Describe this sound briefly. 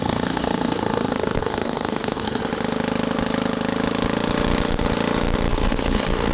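George Punter 'Simple Simon' 25cc water-cooled four-stroke miniature engine running steadily.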